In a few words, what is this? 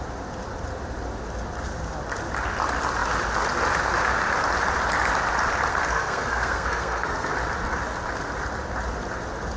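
applause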